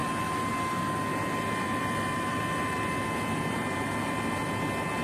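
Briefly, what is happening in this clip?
Helicopter cabin noise: the turbine whine and rotor drone run loud and steady, with a high tone held throughout.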